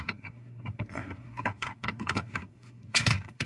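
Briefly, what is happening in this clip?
Irregular plastic clicks, taps and scrapes as the refrigerator's ceiling light housing is pried from its clips with a screwdriver, over a steady low hum.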